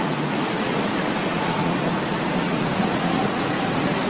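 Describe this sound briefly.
Steady road and traffic noise heard from a moving vehicle: an even hiss with no distinct events.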